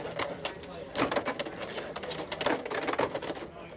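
Two Beyblade X spinning tops battling in a plastic stadium: a steady whir with rapid clicks and knocks as they clash with each other and the stadium rail, loudest about a second in and again around three seconds in.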